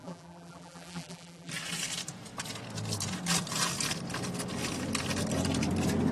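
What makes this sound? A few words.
car interior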